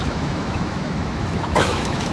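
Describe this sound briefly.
Steady low outdoor rumble with a few short, soft water splashes.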